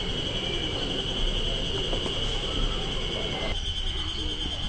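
Steady, high-pitched drone of a chorus of insects in summer woodland, with a low background that thins out about three-quarters of the way through.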